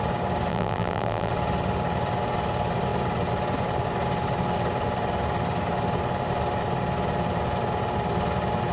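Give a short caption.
Home-movie film projector running, its motor and film mechanism giving a steady mechanical whir with a constant hum.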